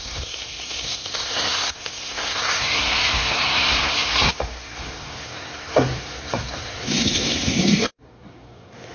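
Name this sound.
frying meat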